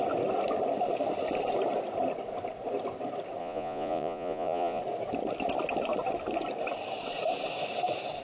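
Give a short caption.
Scuba diver's exhaled bubbles from a regulator, heard underwater: three long bubbling swells that rise and fade, with softer hissing between them.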